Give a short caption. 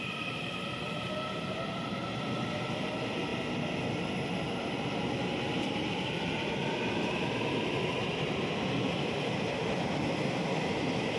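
Electric commuter train accelerating out of an underground station: its traction motors whine and rise in pitch as it pulls away. The wheels make a steady loud rumble on the rails as the cars run past.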